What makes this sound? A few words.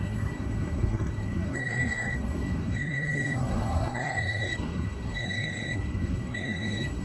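car warning chime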